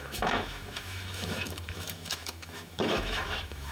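Light plastic handling sounds as a black plastic sprue of miniature mortar parts is picked up and turned in the hands, with two sharper knocks, about half a second in and about three seconds in.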